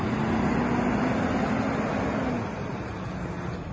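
International 7400 dump truck's Navistar diesel engine running as the truck drives by. The engine note holds steady, then drops in pitch and eases a little in loudness about two and a half seconds in.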